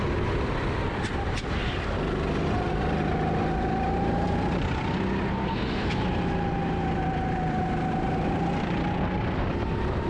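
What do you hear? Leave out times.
Go-kart engine heard from the driver's seat at full race pace, its pitch sweeping up and down in long swells as the throttle is worked through the corners.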